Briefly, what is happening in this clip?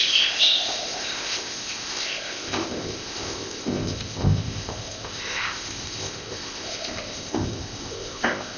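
Radish-stuffed paratha frying in ghee on a flat tawa, a steady sizzle, with occasional scrapes and taps of a metal spatula pressing it against the pan.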